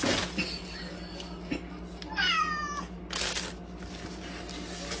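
Domestic cat meowing once, about halfway through: a short call that falls in pitch. A couple of brief rustling bursts come around it, the loudest near the start.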